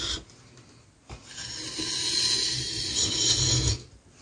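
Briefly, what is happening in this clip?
Steel knife blade drawn across a wet 1000-grit water stone: two rasping sharpening strokes.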